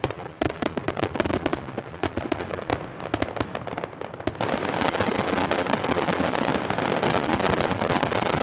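Aerial fireworks display: a rapid run of bangs and crackles that thickens about halfway through into a dense, continuous crackling barrage.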